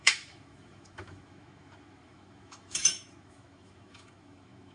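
Kitchen items handled on a countertop: a sharp knock as the soy sauce bottle is set down, a small tap about a second in, and a clatter about three seconds in as a plastic sugar container with a spoon in it is picked up, over a faint steady low hum.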